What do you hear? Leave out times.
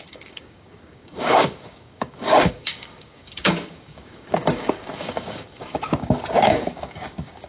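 Cardboard trading-card box being torn open and its card packs pulled out and handled: a run of sharp tearing and rasping sounds.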